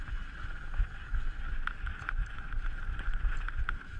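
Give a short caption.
Mountain bike ridden down a dirt trail: wind on the microphone, tyre rumble, and the bike rattling with many small knocks over rough ground. A steady high buzz runs under it.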